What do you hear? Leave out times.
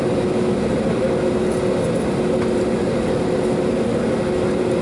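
Steady droning cabin noise inside an Airbus A320neo on the ground, with a low steady hum and a faintly pulsing tone running under it.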